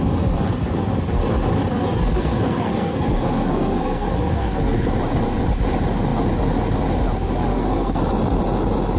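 A machine running steadily, a loud continuous mechanical noise with a low hum beneath it.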